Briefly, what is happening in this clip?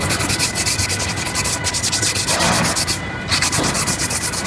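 Hand sanding of body filler with a sanding block.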